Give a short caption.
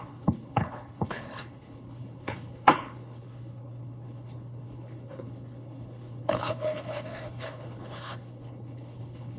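Kitchen knife cutting through tiramisu and knocking against the bottom and sides of a glass baking dish.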